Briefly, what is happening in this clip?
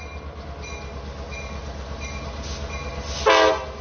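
Norfolk Southern EMD diesel locomotive approaching and passing.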